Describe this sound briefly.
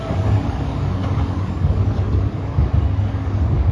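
Low-floor articulated electric tram passing close by.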